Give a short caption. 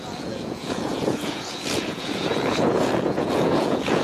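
Thunder Tiger Raptor G4 E720 electric RC helicopter flying 3D aerobatics at a distance, its rotor making a continuous whirring hum, with people talking over it.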